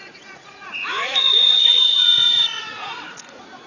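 A referee's whistle blown in one long, steady blast lasting just over a second, with players' voices shouting on the field around it.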